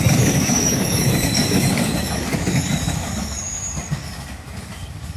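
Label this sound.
commuter train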